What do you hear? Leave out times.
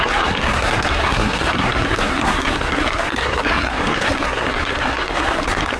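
Mountain bike ridden along a snow-dusted gravel trail: a steady crackling rush of tyres on gritty frozen ground, with many sharp rattles and knocks from the bike, and wind rumbling on the microphone.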